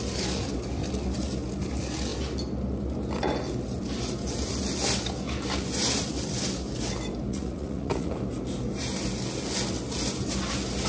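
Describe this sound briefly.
Cooking sounds: utensils clinking and scraping against pots and pans, with stretches of sizzling and scattered sharp clicks.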